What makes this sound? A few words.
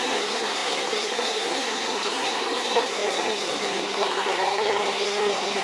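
blender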